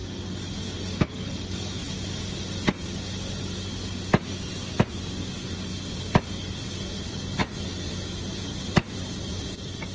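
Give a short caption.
Sharp knocks of a wooden mallet striking a wood chisel as it cuts hinge recesses into a hardwood frame.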